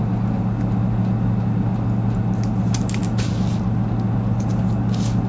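Steady low hum, with a few short crackles of paper and plastic as the backing is peeled off a shipping label and pressed onto a plastic mailer bag, about halfway through and again near the end.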